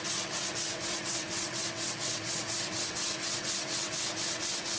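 Hand sanding of cured body filler with 120-grit paper on a small sanding block, in light, quick back-and-forth strokes of about four a second, rubbing the filler down smooth over a small dent in a steel van door.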